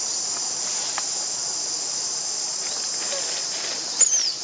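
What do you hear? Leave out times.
Steady, high-pitched drone of a forest insect chorus.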